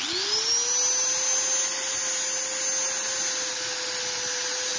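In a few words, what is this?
angle grinder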